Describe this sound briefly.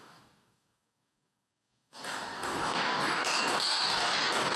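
Table tennis play: the plastic ball clicking sharply off the bats and the table, with footsteps and voices.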